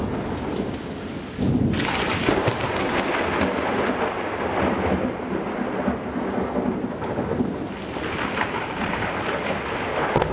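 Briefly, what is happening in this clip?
Thunder rumbling in long, overlapping rolls over the steady hiss of rain.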